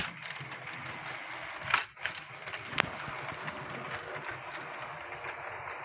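Model pannier tank locomotive hauling coaches along the layout track: a steady whirring of its small electric motor and the rolling of wheels on the rails, with a few sharp clicks about one and a half and two and a half seconds in.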